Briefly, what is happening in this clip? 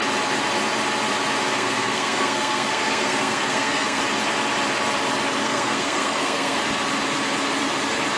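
Brown & Sharpe No. 2 horizontal milling machine running, its 50-taper spindle turning a 5-inch Wohlhaupter boring and facing head: a steady mechanical hum with a few constant tones.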